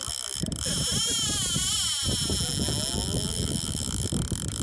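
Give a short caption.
Conventional fishing reel ratcheting steadily as line is pulled off the spool by a running fish.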